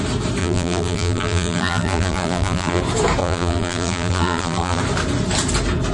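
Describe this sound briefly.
Hands rubbing and scrubbing shampoo lather through a wet, curly-coated dog's fur: a steady wet rubbing with many small clicks.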